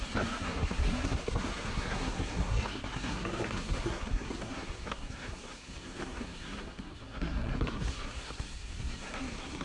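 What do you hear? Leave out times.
Mountain bike riding down a rough dirt trail: a continuous rumble of tyres over the ground with many small knocks and rattles from the bike.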